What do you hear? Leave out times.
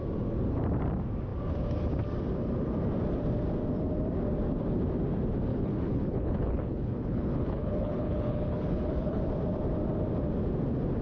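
Wind rushing over a chest-mounted action camera's microphone as it swings through the air on a booster (propeller) thrill ride, with a steady whine running underneath.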